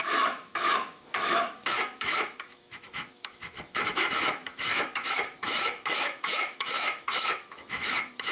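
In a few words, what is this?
file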